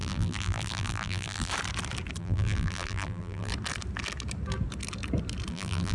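Plastic snack packet crinkling and crackling in quick, irregular clicks as it is handled, loudest about one and a half seconds in.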